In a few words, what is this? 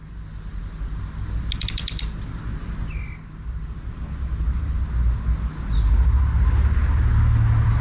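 black redstart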